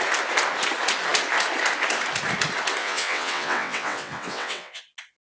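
Congregation applauding: many hands clapping steadily, dying away about four and a half seconds in.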